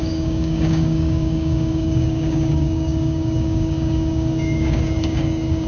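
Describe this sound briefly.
Inside an Ursus T70116 trolleybus: a steady electrical hum from its onboard equipment over a low rumble, with a few faint knocks.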